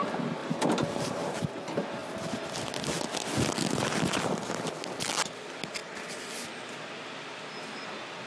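Handling noise from a phone's microphone being rubbed and knocked: scattered clicks, then a dense run of crackling and scraping from about three seconds in that stops sharply at about five and a half seconds.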